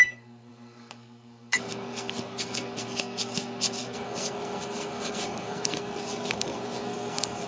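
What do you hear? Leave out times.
Microwave oven humming as it heats a bowl of soup.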